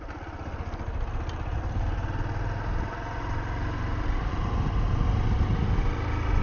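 Honda motorcycle engine running steadily as the bike rides along a dirt road.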